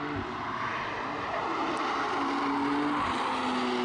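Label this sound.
car engine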